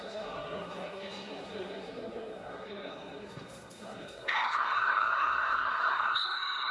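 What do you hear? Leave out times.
Basketball game play in a large echoing sports hall: the ball bouncing repeatedly on the court, sneakers squeaking on the floor, and players calling out.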